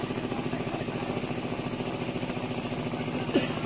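A small engine running steadily with an even pulsing hum, and one sharp thump near the end.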